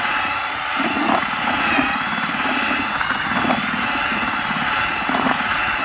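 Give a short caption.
Intertool cordless drill-driver running steadily with a whisk mixer, stirring damp fishing groundbait in a plastic bucket: a steady motor whine with scattered clicks.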